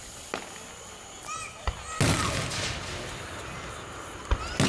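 Fireworks exploding: five sharp bangs, the loudest about two seconds in with a rolling echo after it, and two more close together near the end.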